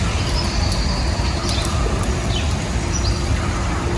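Small birds chirping and calling, several short high chirps and one longer call, over the steady hiss of light rain with scattered drop ticks and a low rumble underneath.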